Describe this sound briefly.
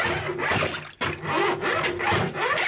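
Coiled steel cable of a handheld drain auger being twisted and worked back and forth down a blocked basin drain, rasping and scraping against the plug hole and pipe in a continuous, uneven grind with brief breaks.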